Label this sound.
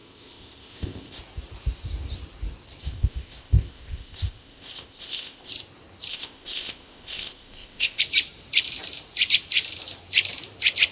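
songbird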